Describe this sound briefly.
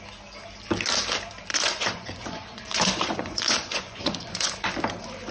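Slime being squeezed and worked by hand.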